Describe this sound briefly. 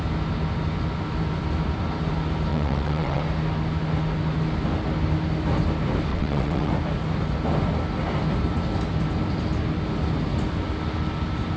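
Running sound of a JR Kyushu 813-series 200-subseries electric train, motor car KuMoHa 813-236, heard from inside the passenger car: a steady rumble of wheels on rail with the motors humming.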